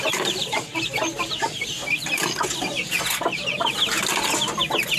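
A brood of newly hatched chicks peeping continuously: many short, falling cheeps overlapping. Scattered sharp clicks and rustles of eggshells and debris being picked up by hand.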